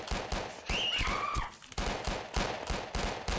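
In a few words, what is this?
gunshots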